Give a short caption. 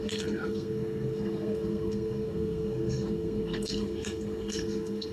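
Close-miked chewing of a hand-fed mouthful of rice and fish curry: wet mouth and lip-smacking sounds coming as a few sharp clicks, over a steady low hum.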